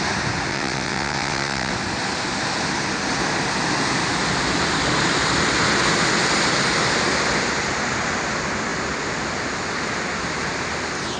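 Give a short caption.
Ocean surf: large waves breaking and churning into foam against rocks, a continuous rush of water that swells and eases as each wave comes in.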